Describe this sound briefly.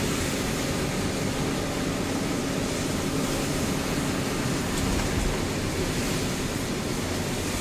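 Mitsubishi Fuso truck heard from inside its cab while driving in rain: a steady diesel engine hum under an even hiss of tyres on the wet road and rain.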